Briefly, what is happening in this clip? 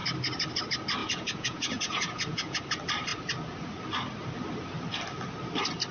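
Dung beetle stridulating while held between fingers.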